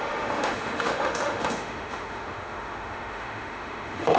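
Hand working the transmission filter off a 1978 John Deere 312 lawn tractor: faint scrapes and small clicks of metal, with one short, louder noise near the end.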